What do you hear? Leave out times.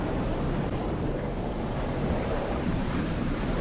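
Water pouring over a stone spillway and churning white at its foot.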